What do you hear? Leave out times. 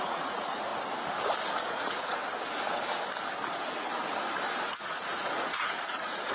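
Fast-flowing monsoon floodwater rushing through a desert wash, a steady, even rush of water picked up by a police body camera's microphone.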